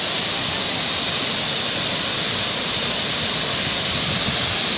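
Waterfall pouring into a plunge pool: a steady, unbroken rushing of falling water.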